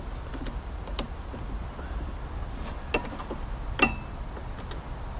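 A few small clicks and metallic clinks from hands working the throttle cable and linkage on a Flymo L47 two-stroke mower engine. Two sharper clinks ring briefly about two and a half and three and a half seconds in; the second is the loudest.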